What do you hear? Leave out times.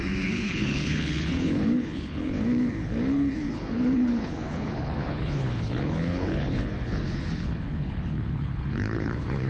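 Motocross dirt bike engine heard from on board while it is ridden round a track, revving up and dropping off again and again, the pitch rising and falling with throttle and gear changes, over wind rush.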